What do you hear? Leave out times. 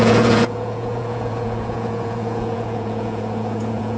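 Heavy diesel engines of farm tractors and a wheel loader running under load while a forage wagon is emptied onto a corn silage clamp and the heap is pushed up. The sound shifts abruptly several times.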